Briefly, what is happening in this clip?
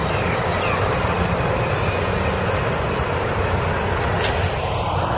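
EMU500 electric commuter train rolling slowly along the platform road, a steady running noise of motors and wheels.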